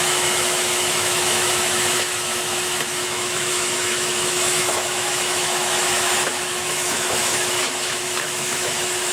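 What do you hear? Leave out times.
Henry canister vacuum cleaner running steadily: a constant motor hum with one steady tone under a rush of suction air.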